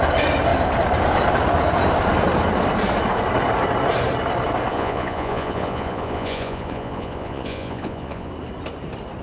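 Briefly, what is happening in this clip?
Model steam locomotive sound.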